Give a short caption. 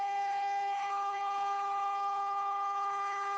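CNC router spindle running and cutting through sheet material.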